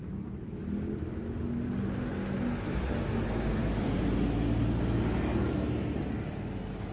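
A motor vehicle passing by: engine and road noise swell, are loudest with a low rumble midway, then ease off.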